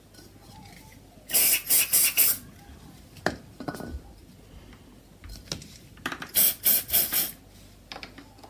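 Aerosol can of silicone spray lubricant squirted in short hissing bursts: about four quick squirts around one and a half seconds in and four more around six and a half seconds in, lubricating the plastic parts of a stroller's brake pedal mechanism. A couple of light clicks fall between the two sets.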